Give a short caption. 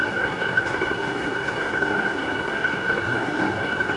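A small electric motor humming steadily, with a steady high whine over the hum.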